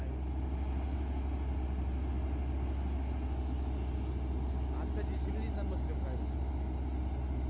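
Truck-mounted borewell drilling rig running: its diesel engine and air compressor hold a steady, deep drone with no change in pace.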